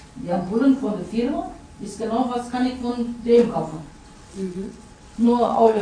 berlin, jahnstraße: fusspflegepraxis - the city, the country & me: pedicure salon
pedicurist talking with her client
the city, the country & me: march 31, 2011
Berlin, Germany, 31 March 2011, 09:49